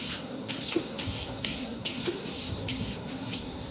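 Felt whiteboard eraser wiping across a whiteboard in quick back-and-forth strokes: a series of short swishes, about three a second.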